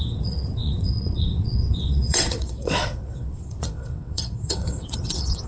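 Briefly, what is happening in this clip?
Sharp metal clicks and clinks of a small wrench and left-hand screw extractor working a seized brake disc screw loose.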